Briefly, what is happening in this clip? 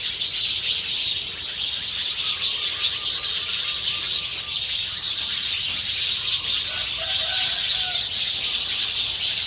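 Many small birds chattering together in the trees: a dense, high-pitched twittering of overlapping calls without a break. A few lower, separate calls stand out now and then.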